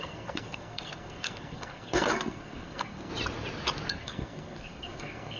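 Chopsticks clicking and scraping against a metal pan and a porcelain bowl as food is pushed out of the pan. A louder knock comes about two seconds in as the pan is set down on the wooden table. Faint bird chirps are in the background.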